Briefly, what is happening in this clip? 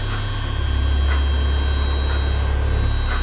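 A steady low electrical hum that swells and dips unevenly.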